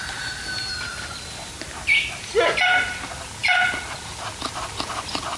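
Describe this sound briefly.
Dog trotting and running on dry dirt, its paws patting faintly.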